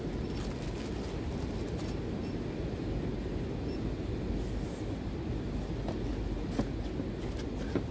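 Steady low rumble of packing-warehouse machinery and conveyors. In the second half a few sharp knocks and clicks come as a cardboard box and packages are handled on the packing bench.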